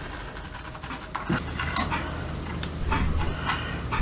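Adhesive vinyl skin being lifted and re-pressed on a DJI Mini 2 drone's plastic body: small taps and scratches, with a louder scraping stretch of about half a second roughly three seconds in.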